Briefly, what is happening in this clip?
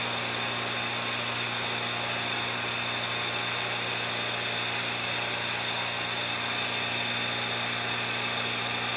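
Electric air blower for the tank aeration running steadily: a constant motor hum over an even hiss, with no change in pitch or level.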